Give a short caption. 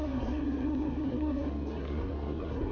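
Small outboard motor running steadily at cruising speed, pushing an aluminium dinghy along, with the rush of water under the hull.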